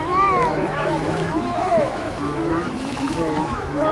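Several children's voices shouting and chattering over one another, with no single clear speaker.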